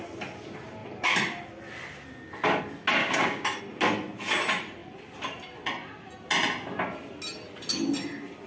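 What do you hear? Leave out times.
Hand tools clinking and knocking on the steel battery box and guard plate of a combine harvester as its batteries are being unbolted.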